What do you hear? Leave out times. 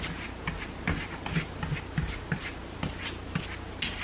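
Flour being rubbed by hand across a bamboo cutting board.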